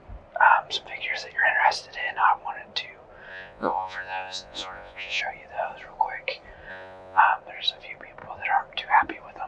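A person speaking in a whisper, in a continuous run of breathy syllables.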